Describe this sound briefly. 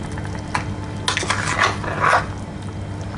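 A spoon scraping and knocking against a grinder jar and a metal pan as ground coconut paste is scooped into simmering curry.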